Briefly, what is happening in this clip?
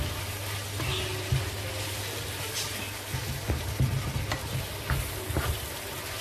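Minced beef and finely chopped onion sizzling in olive oil in a frying pan. They are stirred throughout, with scattered clicks and scrapes of the utensil against the pan.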